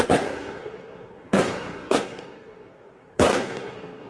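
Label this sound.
fireworks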